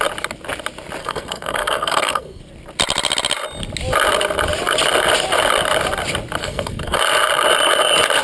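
A paintball marker firing a rapid burst of shots, more than ten in under a second, about two and a half seconds in, amid rustling movement and wind noise on the microphone.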